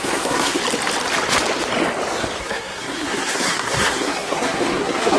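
Sea waves washing and splashing over the rocks of a seawall at the waterline, a steady churning of water. It opens with a short, sharp falling squeak.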